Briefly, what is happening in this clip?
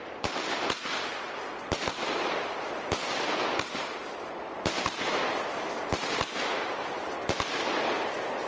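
Small consumer fireworks cake firing its shots one after another.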